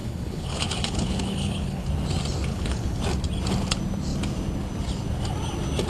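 Scale RC rock crawler's Holmes Hobbies Torquemaster 27T brushed electric motor and gear drivetrain whirring as it crawls up over rocks, with a thin high gear whine. A few light clicks come from the tires and stones. The whirring stops about four and a half seconds in.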